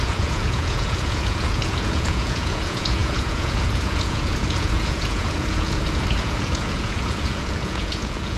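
Steady rain falling on a muddy puddle and wet ground, with a few separate drop ticks standing out now and then.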